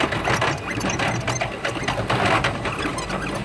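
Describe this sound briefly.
Limited express electric train running, heard from inside the carriage and sped up about five and a half times, so the wheel clicks blur into a fast, dense chatter with a squeal.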